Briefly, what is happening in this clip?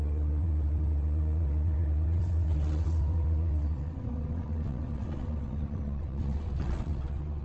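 Alexander Dennis Enviro 400 double-decker bus running under way, heard from inside: a steady low rumble with a whine whose pitch rises slowly.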